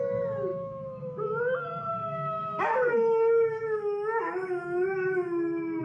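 Siberian husky howling along with a wolf howl played on a computer: long overlapping howls that slide in pitch. New howls break in with a rising slide about one and a half, three and four and a half seconds in, over a steady low hum.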